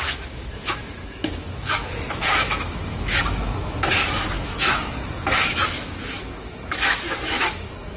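Steel trowel scraping joint compound across drywall, a rasping stroke repeated about one to two times a second. It is the first coat of compound being spread and smoothed over a self-adhesive mesh patch on a hole.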